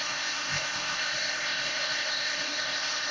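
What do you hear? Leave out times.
An electric mini food chopper's motor whining loudly as it purées boiled whole tomatoes. It runs in two long pulses.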